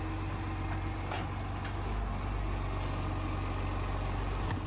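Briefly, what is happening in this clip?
Garbage truck's engine running.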